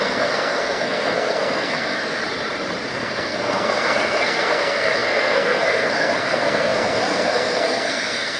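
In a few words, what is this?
freight train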